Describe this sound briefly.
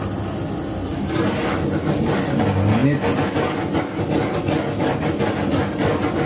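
Electric heat gun running steadily.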